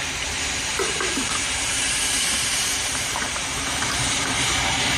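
Steady rain, with a car driving past on the wet road near the end, its tyres hissing louder as it approaches. A short sharp sound about half a second in.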